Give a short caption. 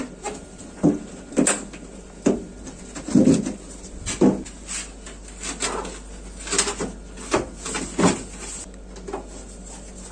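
Gloved hands handling and refitting a dishwasher's sheet-metal side panel and base parts.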